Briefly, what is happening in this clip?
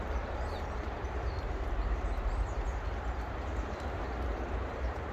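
Steady outdoor garden background with a low rumble and an even hiss, and a few faint, short, high bird chirps.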